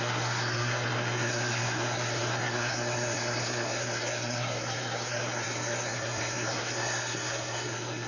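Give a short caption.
Oliver bandsaw running and cutting a wooden fence picket held in a jig.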